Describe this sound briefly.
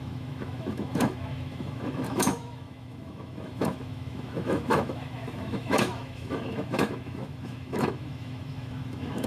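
Plastic wrestling action figures being knocked together and slammed onto a toy ring's mat: an irregular string of sharp knocks and taps, with several louder hits.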